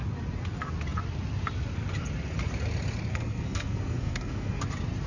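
Street ambience: a steady low rumble of road traffic and engines, with scattered sharp clicks over it.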